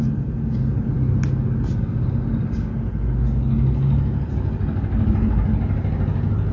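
A low, steady motor hum, like an engine running, with a few faint light clicks in the first few seconds.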